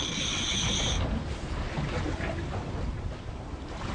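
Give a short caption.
Boat under way at slow trolling speed on its outboard motors, with wind buffeting the microphone and a steady low rumble of engine and water.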